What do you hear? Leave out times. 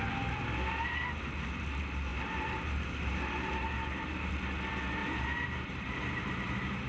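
Onboard sound of a modified race car's carbureted engine running hard at racing speed, a loud, steady rumble.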